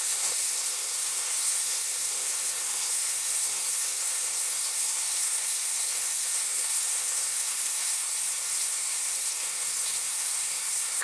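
Minced garlic and ginger strips sizzling gently in hot cooking oil in a pot: a steady hiss, the first stage of a sauté.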